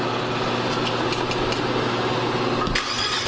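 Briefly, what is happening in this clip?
Fiat 124 Spider Abarth's 1.4-litre turbocharged four-cylinder idling steadily through a muffler-deleted exhaust.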